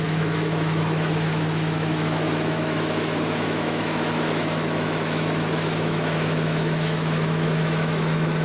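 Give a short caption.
Honda BF90 VTEC four-stroke outboard running steadily at cruising speed, a constant engine drone, with water rushing past the hull and wind noise.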